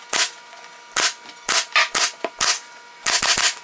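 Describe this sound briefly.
Pneumatic upholstery stapler firing staples through fabric into plywood: sharp shots in quick irregular runs, sometimes several in rapid succession.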